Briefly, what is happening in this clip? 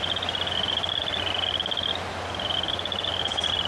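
A frog calling.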